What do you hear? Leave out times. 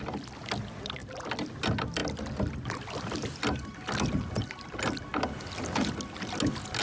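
Wooden oars rowing a small rowboat: the blades dip and splash in the water, with many irregular splashes and knocks as the oars work.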